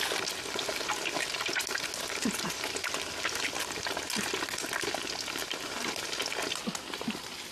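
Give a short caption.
Eggs frying in oil in a steel wok over a wood fire.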